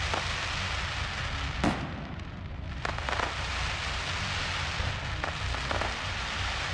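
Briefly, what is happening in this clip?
Aerial fireworks display.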